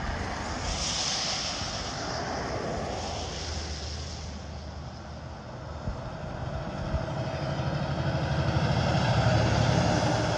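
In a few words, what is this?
truck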